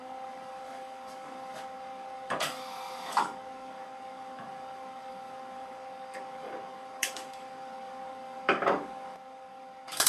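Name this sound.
welder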